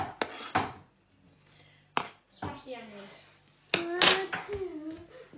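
A cooking utensil clinking and knocking against a saucepan while diced onions are stirred, a few sharp strikes, the sharpest about one and a half seconds in. Voices talk over it in the second half.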